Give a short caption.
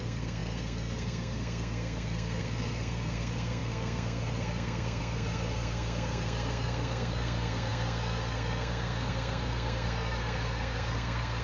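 Kubota DC-105X rice combine harvester running under load, its diesel engine humming steadily while the header and thresher work through lodged, flattened rice.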